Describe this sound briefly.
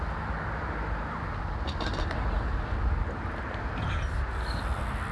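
BMX bike riding a concrete skatepark bowl: a low rolling rumble from the tyres on the concrete.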